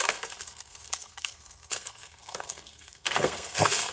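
Crisp matzah crackers being bitten, snapped and chewed, a run of dry crunches and cracks. About three seconds in comes a louder stretch of rustling and crunching as the plastic-wrapped pack of matzah is handled.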